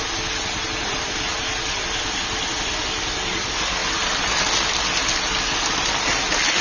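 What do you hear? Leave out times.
Sliced onions sizzling in a hot frying pan.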